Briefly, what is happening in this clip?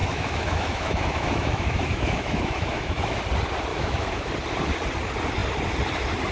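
Wind buffeting the microphone in uneven gusts, with the steady wash of ocean surf underneath.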